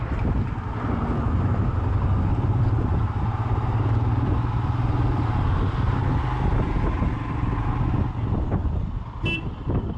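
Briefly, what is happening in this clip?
Motorcycle running under way over a badly broken road, a steady engine drone mixed with road and wind noise.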